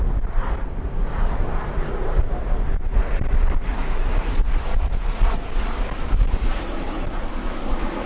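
C-130H Hercules flying past, the steady drone of its four Allison T56 turboprop engines and propellers, with a heavy low rumble under it.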